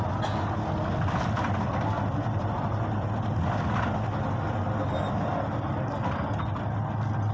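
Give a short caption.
Inside a moving city bus: the engine hums steadily under an even wash of road and tyre noise as the bus drives along, with a few brief clicks or rattles.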